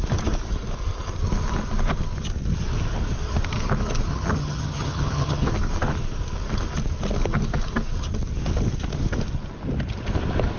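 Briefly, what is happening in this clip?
Riding noise of an electric enduro mountain bike descending a dirt forest trail at speed: wind buffeting the camera microphone and tyres rolling on dirt, with frequent rattles and knocks from the bike over rough ground.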